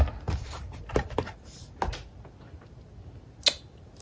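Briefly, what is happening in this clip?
Paper being handled on a junk journal page.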